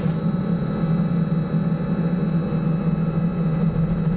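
Robinson R66 Turbine helicopter in flight, heard from inside the cabin: a steady low drone from the rotor and turbine, with a faint high whine above it.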